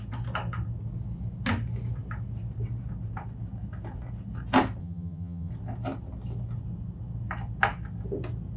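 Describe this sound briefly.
Hand Phillips screwdriver backing out the screws that hold the control panel on a Pentair IntelliFlo variable-speed pool pump: scattered sharp clicks and ticks from the driver tip and the screws, a few of them louder, over a steady low hum.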